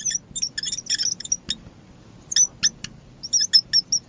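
Marker squeaking against the writing board in quick, short, high strokes as words are written, in two bursts with a pause of about a second between them.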